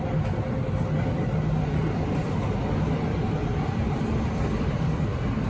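Cabin noise of a Hyundai Rotem electric multiple unit (MTR K-Train) running between stations: a steady low rumble from the wheels and running gear, with a faint steady tone above it.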